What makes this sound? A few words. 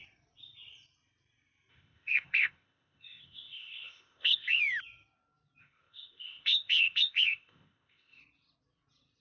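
bulbul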